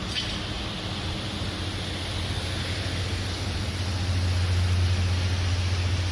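A steady, hissing machine noise over a low hum that grows louder about three and a half seconds in, with a single short click near the start.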